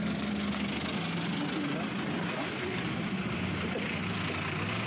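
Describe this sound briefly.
Early vintage touring car's engine running steadily as the car drives off up the hill.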